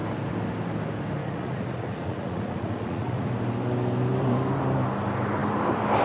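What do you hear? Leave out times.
Cars lapping a road course, their engines running hard and passing by in turn, the engine notes rising and falling as they accelerate and lift.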